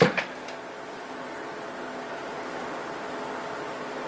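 A few short plastic knocks in the first second as a yellow road barricade lamp is handled, then a steady low hum from the running desktop computers' fans.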